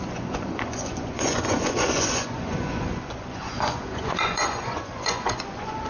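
Eating utensils clinking and scraping against dishes at a meal table. A noisy scrape comes about one and a half seconds in, and several sharp clicks follow in the second half.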